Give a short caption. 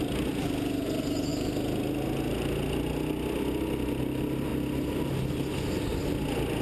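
Small go-kart engine heard from on board the kart, running continuously, its pitch rising and falling again and again as the kart speeds up and slows around the track.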